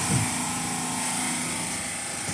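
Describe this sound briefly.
4D HIFU handpiece running as it fires treatment lines: a steady mechanical whirring hiss with a faint wavering whine.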